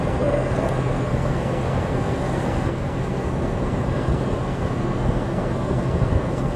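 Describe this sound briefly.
Car ferry's engines running steadily with a low hum as it comes in to berth.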